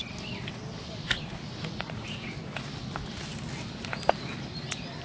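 Scattered sharp crackles and pops from a small wood fire burning under a clay cooking pot, with birds chirping.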